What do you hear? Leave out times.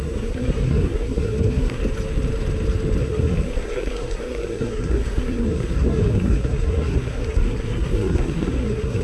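Xiaomi Mi Scooter Pro 2 electric scooter riding along an asphalt road: a steady one-note hum over a dense rumble of tyres and wind on the microphone.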